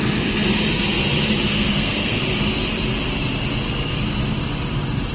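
Avanti West Coast passenger train rolling past along the platform: a steady rumble of wheels and running gear with a high hiss, slowly getting quieter.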